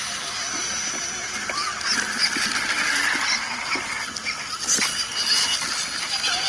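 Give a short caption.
Scale RC crawler trucks, an Axial SCX10 Jeep Wrangler and an Axial Yeti among them, driving over rocks and dry leaves. Their electric motors and gears whir and their tyres crunch.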